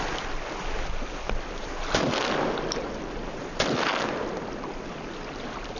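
Two shotgun shots about a second and a half apart, each followed by a ringing echo, over steady wind and wave noise.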